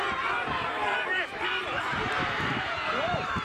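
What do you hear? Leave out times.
Many voices shouting over one another: the sideline crowd yelling on a rugby maul as it drives for the line.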